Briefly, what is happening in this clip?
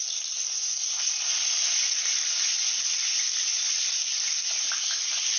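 Marinated chicken pieces sizzling in hot oil in a kadai, a steady frying hiss with a few clicks of the spatula early on.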